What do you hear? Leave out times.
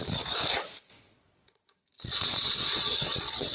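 Socket ratchet clicking in three long runs as it spins nuts down onto the alternator stator studs.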